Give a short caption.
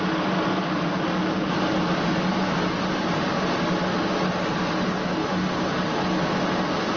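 Class 112 electric locomotive standing at a station platform, its cooling blowers and transformer running with a steady, even hum.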